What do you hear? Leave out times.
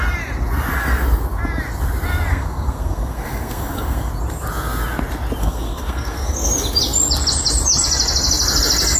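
Outdoor birdsong.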